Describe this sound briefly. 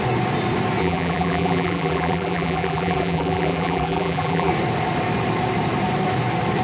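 Jet airliner taxiing after landing, heard from inside the cabin: a steady rumble from the engines at idle and the wheels rolling on the taxiway, with several steady whining tones over it.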